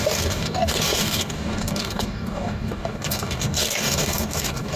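Light rustling and crinkling in two short spells about three seconds apart, with scattered small clicks and taps between them.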